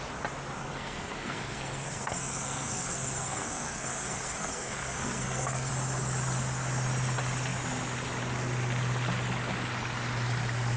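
Cicadas buzzing high, swelling and then fading, over a steady low hum that grows louder in the second half. A handful of sharp single ticks sound now and then.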